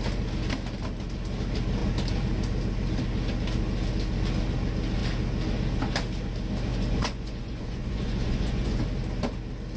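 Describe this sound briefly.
Fishing boat's engine running with a steady low drone, with frequent sharp knocks and slaps as skipjack tuna hit and flap on the wooden deck.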